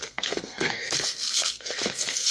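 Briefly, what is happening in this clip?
Prismacolor Premier eraser blister pack being torn open by hand: the paper-and-card backing rips and peels while the plastic blister crinkles, in a run of irregular crackles and rustles.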